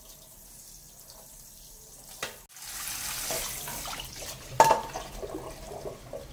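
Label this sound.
sink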